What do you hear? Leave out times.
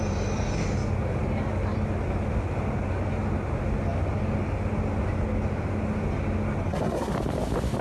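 A ferry's engine runs with a steady low hum under the rush of wind and water as the boat moves across open harbour water, with wind buffeting the microphone.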